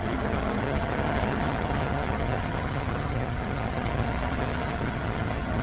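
Riding an electric bike (Lyric Graffiti): a steady rush of wind on the microphone and tyres rolling on wet asphalt, with a faint, even motor whine underneath.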